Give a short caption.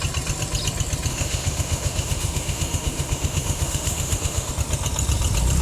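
An engine idling steadily, with an even, rapid pulse.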